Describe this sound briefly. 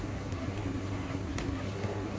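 Steady low hum and noise of a bus terminal waiting hall.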